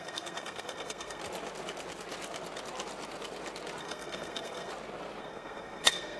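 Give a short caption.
Cocktail shaker with ice being shaken hard.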